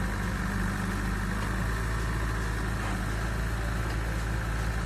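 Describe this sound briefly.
JCB 3DX backhoe loader's diesel engine running steadily as the backhoe digs.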